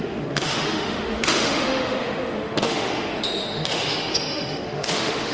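Hard pelota ball being struck by bare hands and hitting the frontón's front wall in a rally: about five sharp cracks, roughly a second apart, each ringing with echo.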